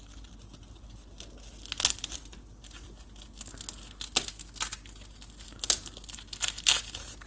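Dry, papery garlic skins crinkling and tearing as cloves are peeled by hand: a string of short crackles and small rips, with quiet handling between them.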